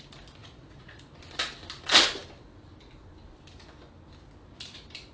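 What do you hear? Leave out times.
Toy packaging being unwrapped by hand: scattered short crinkles and rips of paper and plastic.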